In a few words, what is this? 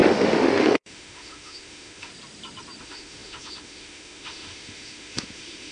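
wind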